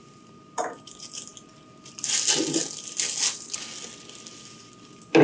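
Plastic packing bag crinkling as parts are unpacked by hand, then two sharp knocks close together near the end as a metal mounting bracket is set down on the tabletop.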